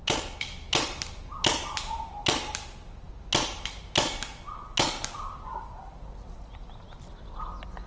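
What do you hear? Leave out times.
Tippmann U.S. Army Alpha Black paintball marker firing single shots on CO2.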